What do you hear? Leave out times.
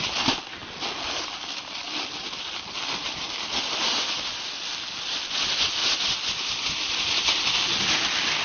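Thin plastic carrier bags crinkling and rustling as they are handled and shaken out over a bait bucket, a steady crackling rustle with sharper crinkles now and then.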